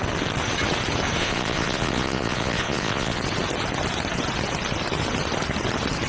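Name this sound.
rain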